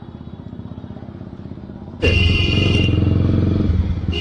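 Motorcycle engine running, its fine even pulsing quiet at first and slowly growing louder. About halfway in the sound jumps suddenly to the loud sound of the motorcycle riding in street traffic. A shrill steady tone sounds twice, once at the jump and again near the end.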